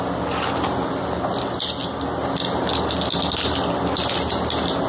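Clear plastic pockets of a sewn toiletry pouch crinkling and crackling as it is handled, in scattered short crackles, with a sharper one about two seconds in and more through the middle.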